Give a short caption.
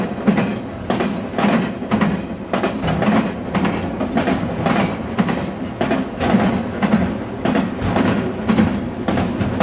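Freight train of enclosed autorack cars passing close by at speed.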